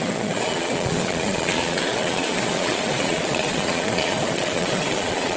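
Forklift engine idling steadily while the truck holds a load on its raised forks.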